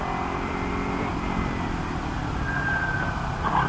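Kawasaki Ninja 300 motorcycle engine running at road speed, heard faintly from a helmet camera with wind and road noise.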